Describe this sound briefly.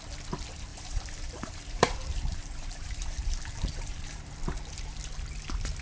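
Tennis racket, a Yonex VCORE Tour G, striking the ball on groundstrokes.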